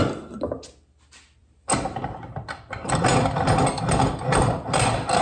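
Workshop handling noise: a single knock, a short pause, then a run of clacks and scraping as a piece of PVC pipe is set in a cast bench vise and the vise handle is worked to clamp it.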